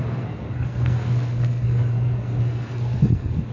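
Lumps of charcoal crumbling and gritty charcoal powder pouring through gloved hands onto a heap, with a couple of louder knocks about three seconds in. A steady low hum runs underneath.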